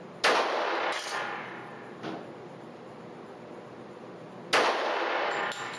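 Gunshots echoing in an indoor shooting range: two loud shots about four seconds apart, each ringing on for about a second, with fainter shots between and near the end.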